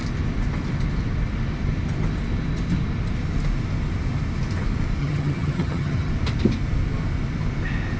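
Steady low rumble of cabin noise inside an Airbus A350 airliner, with a brief click about six and a half seconds in.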